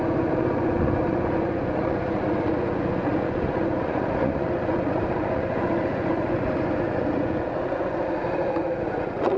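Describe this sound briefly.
Cruiser motorcycle engine running steadily while the bike rides along at an even pace, heard from a camera mounted on the bike with road and wind noise.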